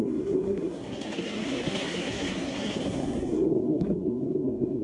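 Skateboard wheels rolling fast over asphalt, ridden sitting down street-luge style: a steady rumble, with a higher hiss for a couple of seconds in the middle and a couple of small knocks near the end.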